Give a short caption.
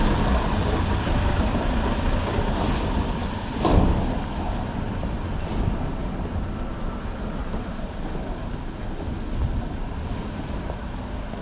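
Street traffic: a steady low rumble of vehicles.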